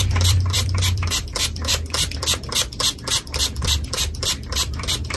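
Quick repeated spritzes from a trigger spray bottle of water-and-conditioner detangler being sprayed onto a doll's hair, about four or five short hissing bursts a second.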